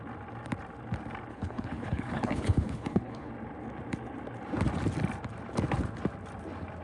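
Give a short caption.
Yard waste truck running with a steady whine, under irregular knocks and rubbing from the camera being handled.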